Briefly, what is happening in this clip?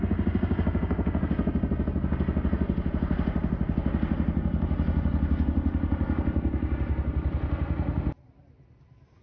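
Loud tandem-rotor helicopter flying overhead, its rotors giving a rapid, steady chopping beat over the engine.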